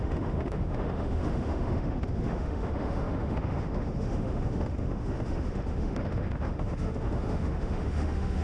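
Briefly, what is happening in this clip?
Wind rushing over the microphone of a motorcycle under way, with the engine's low hum running steadily beneath it.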